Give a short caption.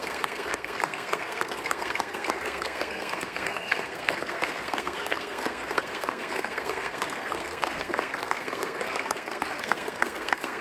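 Audience applauding, a steady dense stream of many hands clapping, with a few voices calling out over it.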